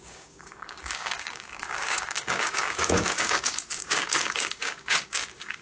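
Soaked mung beans sliding off a woven bamboo tray and pattering onto a damp towel, a dense rustling stream of tiny clicks that starts about half a second in and lasts about five seconds, being spread in a layer for sprouting.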